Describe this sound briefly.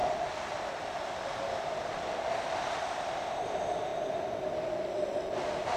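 Electric RC model MiG-21's Monster Power 60 brushless motor and nose propeller running in flight: a steady tone over a rushing hiss.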